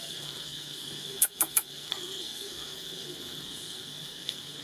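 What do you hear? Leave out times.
Steady high-pitched insect drone throughout.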